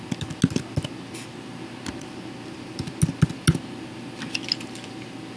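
Computer keyboard being typed on: an irregular run of about fifteen key clicks over roughly five seconds, then it stops.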